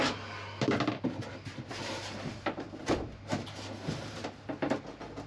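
Thin luan plywood panel being pried up off its staples: a run of wooden creaks, cracks and knocks, the two loudest about half a second and half a second in, with a short scrape a little later.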